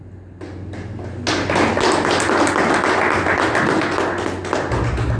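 A small audience clapping, starting about a second in and dying away near the end.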